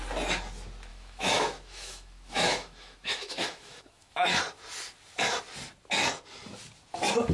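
A person breathing hard and fast, with harsh, noisy breaths about once a second. A low drone fades out about three and a half seconds in.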